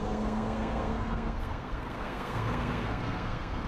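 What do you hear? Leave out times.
Mitsubishi Pajero Sport 2.4 turbodiesel with a full aftermarket quiet-type exhaust pulling away and accelerating, its engine note rising in pitch several times as it goes up through the gears. Road traffic runs underneath.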